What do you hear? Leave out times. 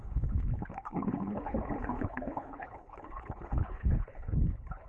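Muffled water movement heard underwater while swimming: sloshing and gurgling.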